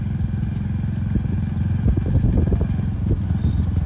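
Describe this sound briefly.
Motorcycle engine running steadily at road speed close by, a dense low chugging throughout.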